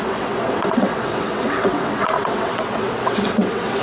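Honeybees buzzing in a faint, steady hum from a small cluster too few to make a colony, inside a wooden bait hive. A few sharp clicks break in, about a second in and twice more a little past halfway.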